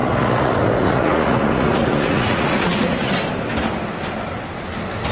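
Boeing 757 jet engines on landing approach, a steady rushing rumble as the aircraft passes low that eases slightly after about four seconds, with a few faint clicks near the end.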